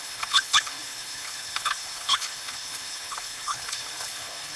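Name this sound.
squeaks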